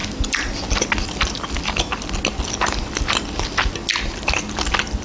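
Close-up chewing of pelmeni and mushroom salad, with wet mouth clicks throughout. There is a sharp click about half a second in, and a metal fork clinks against the plate as it digs into the dumplings near four seconds in.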